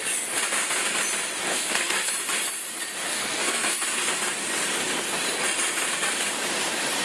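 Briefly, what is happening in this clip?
Freight train of tank cars and covered hoppers passing close by: a loud, steady rolling rumble of steel wheels on the rails, with clickety-clack from the wheels crossing rail joints.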